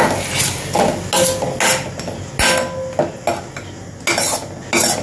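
A metal spoon stirring and scraping in a small stainless steel pan of chopped tomatoes, herbs and ground spices, with irregular clinks and taps of the spoon against the pan, about eight or nine in all.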